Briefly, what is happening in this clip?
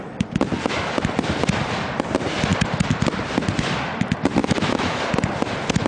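Aerial fireworks going off in a continuous barrage.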